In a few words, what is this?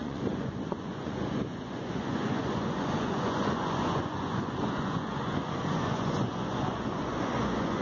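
wind noise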